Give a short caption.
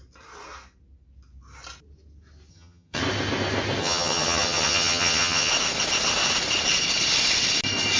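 A few faint knocks.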